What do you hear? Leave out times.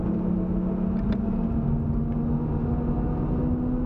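Proton Inspira's four-cylinder engine pulling hard at speed.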